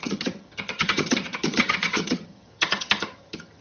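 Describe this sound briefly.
Typing at normal speed on a Gigaware K28 mechanical keyboard with clicky blue switches: rapid key clicks in runs, broken by short pauses.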